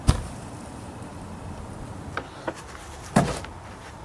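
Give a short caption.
Freshly sawn white oak slabs being tipped and set down on the ground.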